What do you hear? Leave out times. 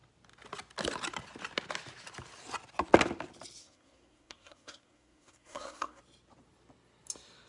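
Cardboard box and packing being handled and torn open to take out a tweeter.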